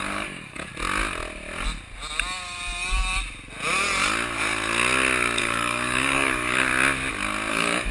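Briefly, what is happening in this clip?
Enduro dirt bike engine, heard from the rider's helmet camera while riding a sandy track, its pitch rising and falling over and over as the throttle opens and closes, with a constant rushing noise and the odd knock or clatter from the bike over the bumps.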